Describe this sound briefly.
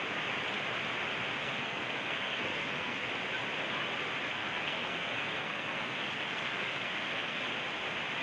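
Heavy typhoon rain pouring steadily, falling on corrugated roofs and streaming off their edges in a continuous even hiss.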